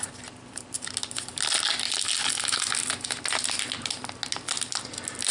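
Foil trading-card booster pack wrapper crinkling in the hands and being torn open. A few faint crackles at first, then a dense, continuous crinkle from about one and a half seconds in until just before the end.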